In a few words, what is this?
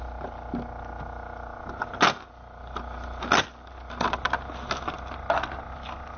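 boat gear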